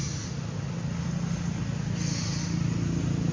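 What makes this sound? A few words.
engine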